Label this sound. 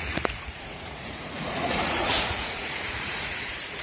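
sea waves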